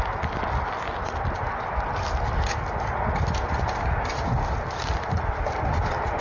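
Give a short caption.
Horse's hooves stepping irregularly on packed, icy snow as it is walked, in a scatter of dull knocks.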